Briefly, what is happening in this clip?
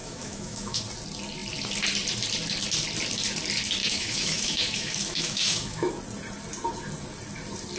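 Shower water running steadily and splashing onto a hand and a tiled floor, with uneven spatters throughout.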